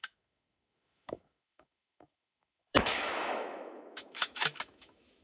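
A single hunting-rifle shot about two and a half seconds in, its report echoing away through the woods for about two seconds. A quick run of sharp clicks and knocks follows about a second after the shot.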